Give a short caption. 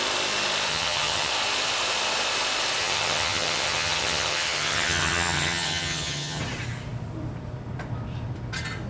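Handheld electric power drill running steadily at full speed with a high whine.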